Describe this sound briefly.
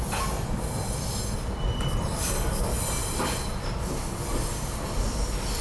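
Inside a moving SEPTA Regional Rail electric train car: a steady low rumble of the wheels on the track, with several knocks from the rails.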